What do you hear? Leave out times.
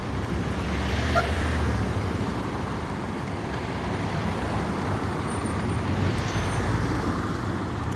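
Road traffic passing on a street.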